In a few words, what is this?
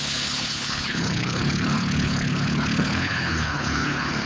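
electric drill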